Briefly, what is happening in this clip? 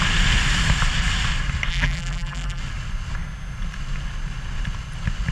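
Wind buffeting the microphone of a camera held out from a tandem paraglider in flight.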